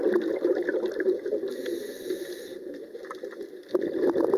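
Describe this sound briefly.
Scuba diver breathing through a regulator underwater.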